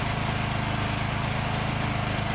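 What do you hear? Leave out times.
Craftsman lawn tractor's engine running steadily at a constant speed, with a few brief dips in speed in the latter part.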